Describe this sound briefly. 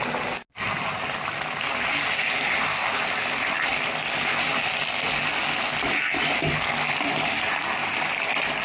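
Thick chicken curry simmering faintly in a clay pot, a soft crackling hiss, with a wooden spatula stirring it in light knocks and scrapes.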